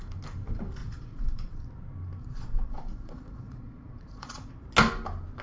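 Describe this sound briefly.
Hands handling and opening cardboard trading-card boxes: a dozen or so scattered knocks, taps and cardboard scrapes, with quiet gaps between.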